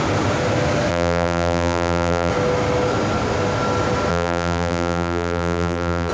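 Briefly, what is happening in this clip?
VL80K twin-section electric locomotive passing close with a loaded coal freight train.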